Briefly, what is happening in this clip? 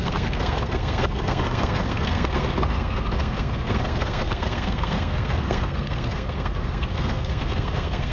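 Steady low rumble and rattle, with many small knocks, of a mobility scooter rolling over a rough path.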